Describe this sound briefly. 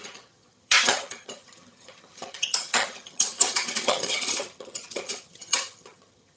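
Dremel rotary tool spinning up to a steady high whine and grinding at the axle rivet of a pressed-steel toy truck wheel.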